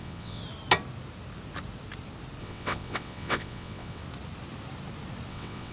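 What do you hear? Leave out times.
Scattered metallic clicks and taps of hand tools on the rear brake caliper carrier and its long mounting bolt while the stubborn bolt is worked loose.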